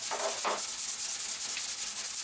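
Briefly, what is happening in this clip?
Body filler on a steel car hood being hand-sanded with sandpaper and a sanding block: a steady scratchy rasp of back-and-forth strokes.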